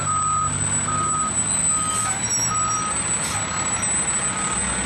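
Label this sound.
fire engine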